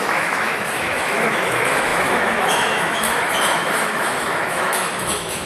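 Table tennis ball clicking sharply off bats and table, several hits in the second half, over a steady murmur of voices.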